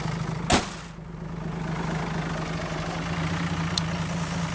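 2008 Dodge Ram 2500's 6.7-litre Cummins inline-six turbo-diesel idling steadily. Under a second in there is one loud slam as the hood is shut.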